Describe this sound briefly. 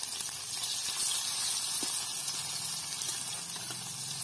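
Pieces of snakehead fish sizzling steadily as they fry in hot oil in a wok.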